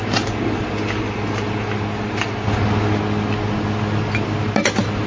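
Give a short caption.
Coffee poured from a glass server over ice into a tall glass.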